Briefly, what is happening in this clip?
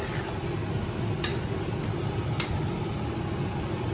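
Metal spoon stirring chunks of mutton and masala in a stainless steel pot.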